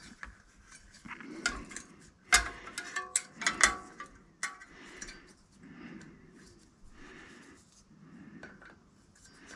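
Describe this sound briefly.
Irregular light metallic clicks and clinks as an Allen key works the retaining screw of an E13 cassette and the cassette parts are handled at a bicycle rear hub.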